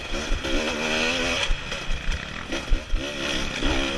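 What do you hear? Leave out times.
Off-road dirt bike engine revving up and down over and over as the rider works the throttle along a twisting trail, with short throttle-off dips between pulls. Knocks and rattles from the bike over rough ground run under the engine.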